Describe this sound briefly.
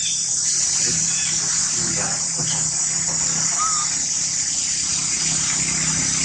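Steady high-pitched insect chorus, a continuous chirring drone, with a few faint small sounds scattered through it.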